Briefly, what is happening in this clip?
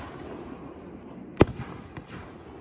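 Aerial fireworks display.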